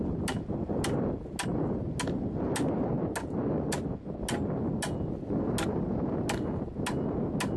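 Hard, sharp strikes on the top of an upright dried coastal agave stalk, repeating steadily about twice a second, over steady wind noise on the microphone.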